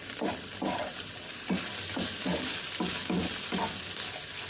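Fried rice sizzling in a nonstick pan while a plastic spatula stirs and tosses it, each stroke scraping the pan roughly twice a second over a steady hiss.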